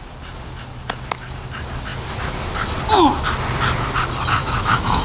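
Cavalier King Charles spaniel panting in quick short breaths as it runs back with a ball, with one short falling whine about two and a half seconds in. Two sharp clicks come a little over half a second in.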